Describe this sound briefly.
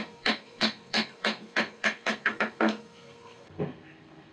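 Wooden mallet knocking on a wooden furniture frame, driving its joints together: a quick run of about seven blows, a single blow.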